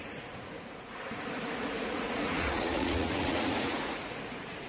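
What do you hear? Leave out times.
Sea surf.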